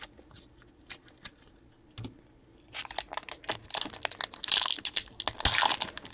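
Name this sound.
card wrapper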